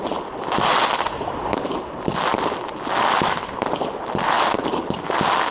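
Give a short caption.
Fireworks going off overhead.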